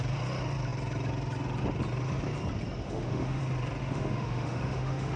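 Motorcycle engine running steadily under way, heard from on the bike.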